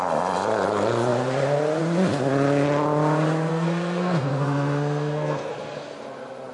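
Ford Focus WRC rally car's turbocharged four-cylinder engine accelerating hard away from a bend. The pitch rises, drops sharply at an upshift about two seconds in, climbs again and drops at a second upshift about four seconds in, then fades as the car pulls away.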